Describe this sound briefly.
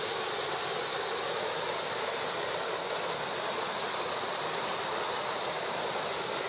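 Small forest waterfall pouring over rock ledges into a pool: a steady, unbroken rush and splash of falling water.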